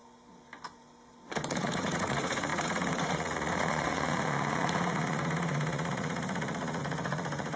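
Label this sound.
steam engine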